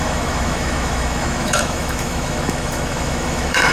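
A metal pot and wooden spoon at work as boiled purslane is scooped out of the pot into a simmering pan of stew. A knock comes a little before halfway and a louder clink near the end, over a steady low hiss.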